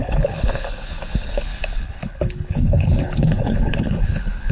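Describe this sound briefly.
Scuba diver breathing underwater.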